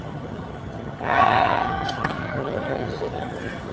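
A person's loud, drawn-out shout from the crowd about a second in, followed by quieter calling out, with one short sharp click just after the shout.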